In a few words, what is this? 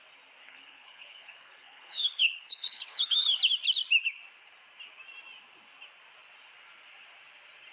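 songbird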